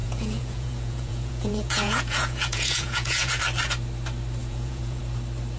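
A small plastic spoon scraping and scooping powdered sodium bicarbonate inside a small plastic bottle: a run of quick scratchy strokes lasting about two seconds, starting a couple of seconds in.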